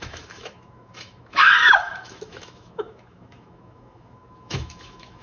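A woman's short, high-pitched squeal of delight about one and a half seconds in, bending down in pitch at the end. Faint rustling comes before it, and a soft thump follows near the end.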